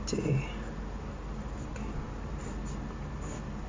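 Pen writing on paper: a few short, faint scratching strokes as symbols and lines are drawn.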